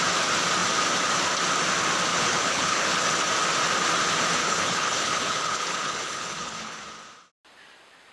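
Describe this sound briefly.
Steady heavy rain falling, a dense even hiss of drops on wet ground and leaves.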